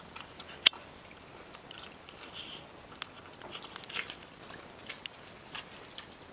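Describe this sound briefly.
Pot-bellied pig eating from a plastic bowl: chewing, with irregular sharp clicks and knocks as its snout bumps and shoves the bowl.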